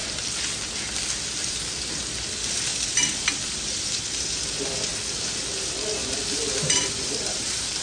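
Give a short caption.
Chicken sizzling on a hot grill as it is basted with annatto oil: a steady hiss, with a few short sharp clicks scattered through it.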